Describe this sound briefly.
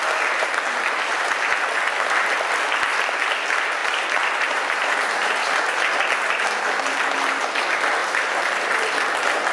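Audience applauding: steady, dense clapping that keeps up without a break.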